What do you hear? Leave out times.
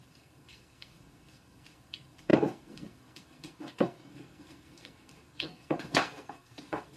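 Hard plastic drone parts being handled and fitted together by hand.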